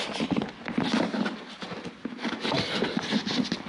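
Irregular small clicks, knocks and rattles of hands working at a hose under a motorcycle's plastic airbox, with the plastic housing being handled. One sharper knock comes about a second in.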